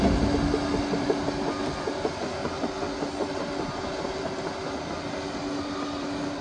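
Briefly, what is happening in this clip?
Liebherr PR 746 crawler dozer working: its diesel engine drones steadily under load while the steel tracks clank and rattle.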